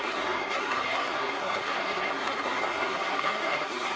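CNC wood-turning lathe running steadily, its rotary cutter head cutting a wooden baseball bat blank. The sound is an even machine whine with a constant pitch over the rushing noise of the cut.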